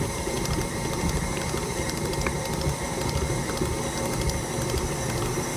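KitchenAid stand mixer running steadily at medium-high speed, its motor and gears whirring with a fast ticking rattle as the beater works a thick, sticky gum-paste mix of powdered sugar and liquid.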